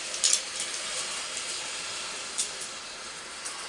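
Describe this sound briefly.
Marbles rolling along a plastic marble-run track.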